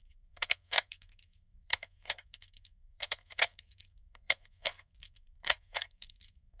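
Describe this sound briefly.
Cartridges being unloaded from a gun magazine.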